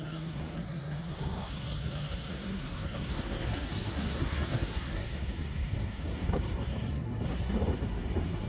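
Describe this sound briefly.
Honda Civic FB2 accelerating hard in a drag race, heard from inside its cabin: engine noise under a dense road and wind roar that builds steadily louder.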